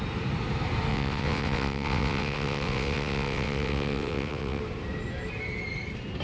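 Passenger train hauled by an electric locomotive passing close by: steady rumble and clatter of the coaches' wheels on the rails.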